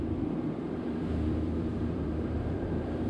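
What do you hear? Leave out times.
Three Suzuki 300 outboard motors running a boat at speed, with water rushing past the hull and wind buffeting the microphone.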